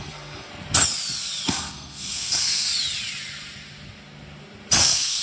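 Automatic PVA detergent pod packing machine running with a low steady hum. A sudden loud burst of noise comes about half a second in and again near the end, each followed by a high whine that falls in pitch, with a sharp click in between.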